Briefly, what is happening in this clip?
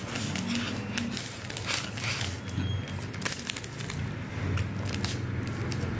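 Crinkling and crackling of a plastic snack packet being handled, with many small irregular clicks over a low steady hum.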